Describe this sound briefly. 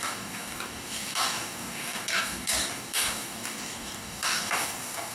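Irregular sharp metal clicks and small taps from an electric drill's keyed chuck being hand-tightened on a wood drill bit and the chuck key being fitted into the chuck.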